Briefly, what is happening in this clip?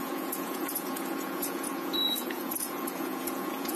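Chicken curry simmering in a nonstick pan while a wooden spatula stirs it, giving small irregular clicks and taps over a steady electrical hum from the induction cooktop.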